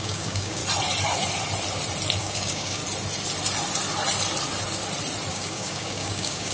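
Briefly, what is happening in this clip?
Moong dal fritters deep-frying in hot oil in a deep steel pot: a steady sizzle with fine crackling.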